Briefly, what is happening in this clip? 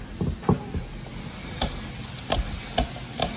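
A hex key and small metal parts clicking and knocking against a chainsaw housing as a fitting is screwed in by hand. A few soft knocks come first.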